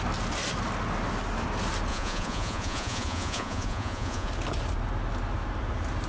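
Low steady hum inside a pickup truck's cab, with soft clicks and rustles of a hand-held phone being moved around. There are two brief, louder sharp sounds, one about half a second in and one about four and a half seconds in.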